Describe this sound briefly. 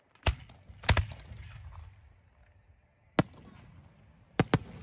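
Aerial fireworks display shells fired from mortar tubes.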